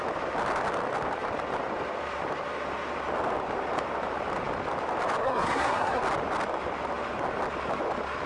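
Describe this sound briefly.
John Deere 310SE backhoe's 4.5 L turbo diesel engine running.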